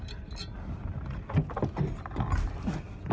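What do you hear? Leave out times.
Metal hand tools clinking, tapping and knocking against the truck's evaporator housing and its fasteners as the housing is unbolted.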